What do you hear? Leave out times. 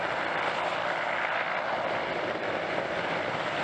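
Mil Mi-8 helicopter hovering, its twin Klimov turboshaft engines whining steadily under the beat of the main rotor.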